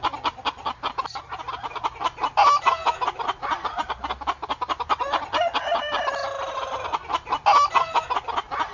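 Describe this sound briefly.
A flock of chickens clucking continuously, with a few louder falling squawks.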